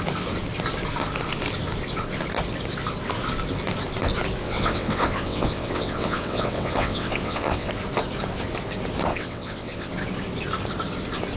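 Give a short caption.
A domestic cat licking its fur up close: soft, wet lapping ticks from its tongue.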